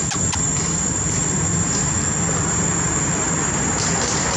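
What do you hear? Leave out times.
Forest ambience: a steady hiss with a thin, high insect-like drone.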